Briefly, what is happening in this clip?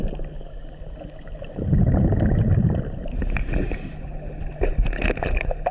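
Scuba diver breathing through a regulator, heard underwater.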